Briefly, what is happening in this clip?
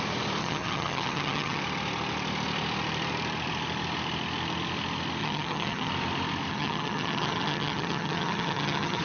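A tractor's diesel engine running steadily, driving a wheat thresher through a PTO shaft, with the thresher's drum and fan making a higher whine that wavers in pitch above the engine's fast low beat.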